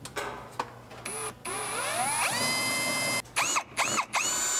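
Cordless drill with a 1/4-inch bit drilling out a pilot hole in thin sheet-metal vehicle floor, the first step in enlarging it for a rivet nut. The motor spins up with a rising whine and runs steadily. Near the end it is pulsed on and off in a few short spurts, then runs steady again.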